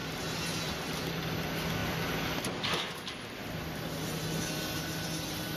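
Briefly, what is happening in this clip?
Razor barbed wire machine running, with steel razor tape drawn through its straightening rollers: a steady mechanical rattle with a motor hum.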